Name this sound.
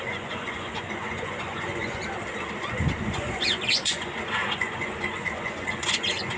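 parrot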